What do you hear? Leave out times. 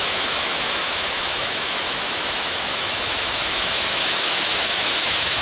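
Steady, even hiss of a quiet forest.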